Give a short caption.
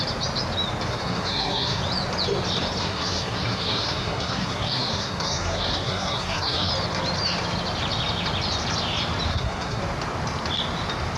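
A chorus of small songbirds: many short, high chirps and trills from several birds at once, going on without a break over a steady background hiss.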